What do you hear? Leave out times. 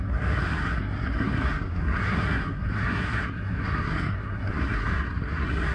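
Mercury 2.0-litre V6 two-stroke outboard on a Piranha Espada sport boat running flat out at about 100 km/h: a steady, loud engine drone with rushing wind and water.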